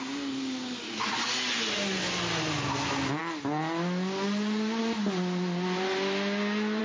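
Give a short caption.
Škoda Fabia R2 rally car's four-cylinder engine at full throttle, its pitch climbing and dropping back again and again as it changes up through the gears.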